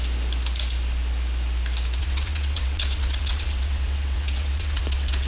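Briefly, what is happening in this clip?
Typing on a computer keyboard: irregular runs of keystroke clicks with short pauses between them, over a steady low hum.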